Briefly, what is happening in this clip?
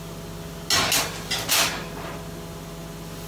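Metal baking tray being slid into an oven.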